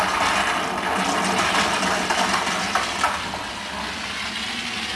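Movie soundtrack played loud through a home theater surround system: a dense, noisy wash with strong low end and a few sharp knocks, no speech.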